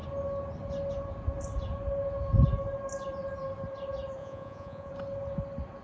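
Outdoor tornado warning siren sounding a steady tone for a tornado drill, growing fainter toward the end. Under it runs a low rumble, with a low thump about two and a half seconds in and short high chirps throughout.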